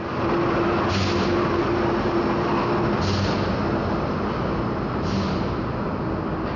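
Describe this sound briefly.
Metro train pulling out of the station and running off into the tunnel, its running noise slowly fading.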